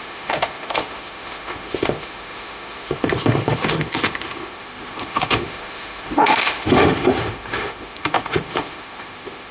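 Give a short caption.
Small Torx screwdriver working the screws out of the bottom of a plastic Milwaukee M18 battery pack: irregular clicks and scrapes of the bit and the case being handled, with a few louder knocks of the pack on the bench.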